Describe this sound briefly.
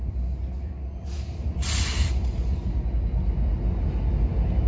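Diesel engines of Union Pacific freight locomotives rumbling as the train approaches and passes, getting steadily louder.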